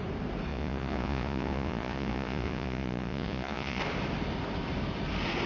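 Steady, loud machinery noise of an automatic soldering setup, with a sharp click about three and a half seconds in and two short hisses soon after.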